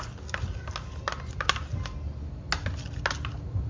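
Metal spoon clicking and tapping against the sides of a bowl while stirring activator into a thick glue-based slime mixture, in irregular sharp clicks.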